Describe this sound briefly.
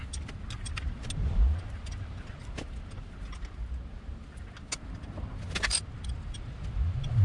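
Hand tools and bolts clicking and clinking on metal while the gearbox cover of an Archdale horizontal mill is fitted and tightened, over a low rumble.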